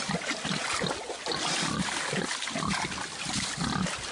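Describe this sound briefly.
Several pigs grunting in short, low, irregular grunts as they wallow and root in shallow swamp water, with small splashes and sloshing of the water among the grunts.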